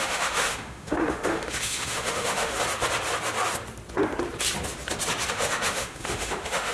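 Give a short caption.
Stiff tire brushes scrubbing a soapy truck tire: a wet, bristly rubbing in repeated strokes with a few knocks.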